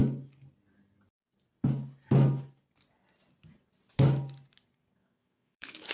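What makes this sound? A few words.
onion peeling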